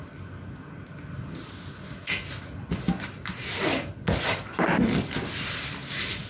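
A diamond painting canvas and its plastic cover film being handled and rubbed flat, rustling, with a few sharp crackles. One comes about two seconds in, another near four seconds, and the loudest cluster about five seconds in.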